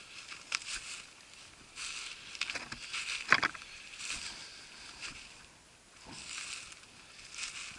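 Footsteps crunching through snow at a walking pace, with clothing rustling and twigs brushing past, and one louder crack a little under halfway through.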